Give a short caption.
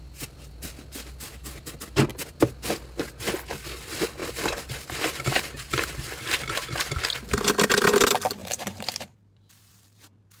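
Hands squeezing and pressing slime: a string of wet clicks and pops.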